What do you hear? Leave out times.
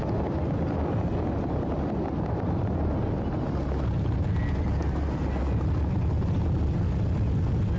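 Fountain water jets spraying high into the air in a loud, steady rushing noise.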